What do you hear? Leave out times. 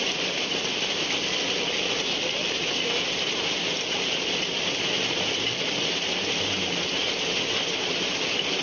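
Heavy rain pouring steadily, splashing on wet paving.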